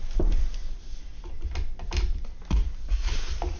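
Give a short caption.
A power-supply motherboard power cable being handled and plugged into a computer motherboard: irregular plastic clicks and knocks from the connector and cable against the rig frame.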